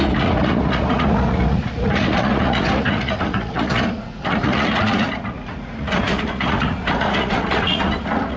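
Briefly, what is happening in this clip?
Backhoe's diesel engine running steadily, with irregular knocks and clanks of metal over it.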